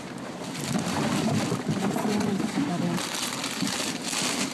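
Clear plastic flower sleeves crinkling and rustling as sleeved hydrangea bunches are handled at a cardboard packing box. The crackles get louder about three and four seconds in.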